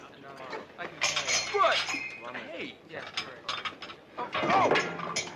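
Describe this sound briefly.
Short wordless voice sounds mixed with clinks and knocks.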